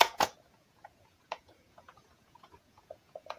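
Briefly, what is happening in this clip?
Plastic clicks and knocks from AA batteries being fitted into the plastic battery compartment of a Casio TV-770 pocket LCD television and from handling its battery cover.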